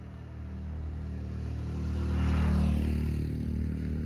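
Motor vehicle engine running, growing steadily louder to a peak near three seconds with a hiss of noise at its loudest, then easing slightly.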